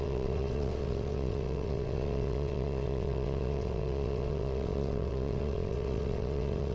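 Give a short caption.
Small tiller-steered boat motor running steadily at cruising speed, pushing the boat along.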